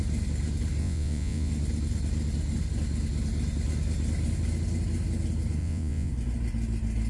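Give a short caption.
A Holley Sniper EFI–equipped V8 in a Factory Five Cobra roadster idling steadily.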